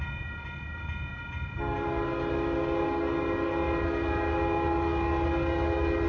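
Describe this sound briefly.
Railroad crossing warning bell ringing steadily.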